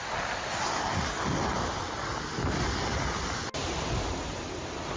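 Storm wind blowing in strong gusts, buffeting the microphone with low thumps. About three and a half seconds in it breaks off sharply and gives way to a steadier rushing wind noise.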